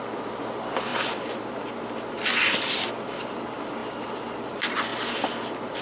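Pages of a paperback tube manual being flipped: a few soft paper swishes, one longer rustle about two seconds in, and a sharp click near the end.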